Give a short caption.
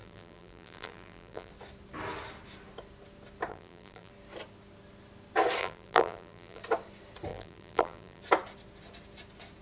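Dark wooden knife-handle pieces being handled on a wooden workbench.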